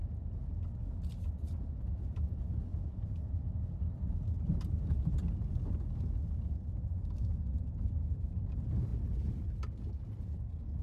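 Car cabin noise while driving over badly broken, potholed asphalt: a steady low rumble of tyres and suspension, with a few sharp knocks as the wheels hit cracks and holes.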